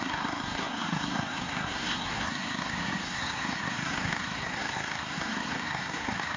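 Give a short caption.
Eurocopter EC135 P2 helicopter running on the ground with its main rotor turning, a steady turbine whine and rotor noise with a thin high whistle over it. It runs at an even, unchanging level.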